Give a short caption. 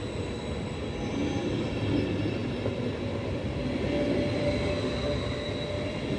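Stadler KISS double-deck electric multiple unit running through the station without stopping: wheels rumbling on the rails, with a steady high whine above.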